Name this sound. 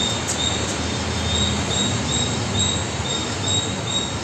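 bird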